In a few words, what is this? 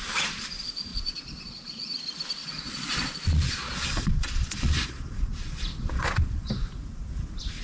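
bird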